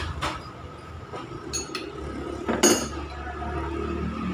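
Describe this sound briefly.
Metal clinks and clicks from a wrench and puller tool working on a car AC compressor's clutch. The clutch plate comes off.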